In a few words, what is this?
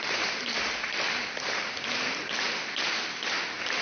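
audience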